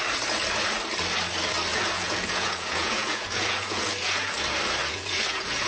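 Tap water running into a stainless steel bowl of blood cockles while hands stir and rub them, the shells clacking against each other and the bowl in many quick clicks. The cockles are being rinsed of mud and sand.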